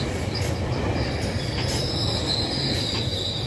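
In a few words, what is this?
train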